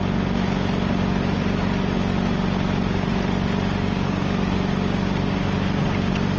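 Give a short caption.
John Deere 420 garden tractor's Onan twin-cylinder engine running steadily while the tractor pushes snow with its angled front plow blade.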